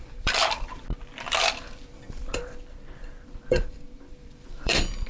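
Ice cubes being scooped and dropped into a metal cocktail shaker tin: a string of separate clatters about half a second to a second apart, with a heavier knock near the end.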